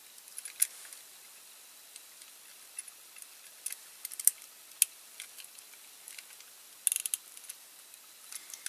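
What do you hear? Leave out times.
Scattered light clicks and taps of a die-cast toy car's body and baseplate being handled and pressed together, the base not seating fully home on the body.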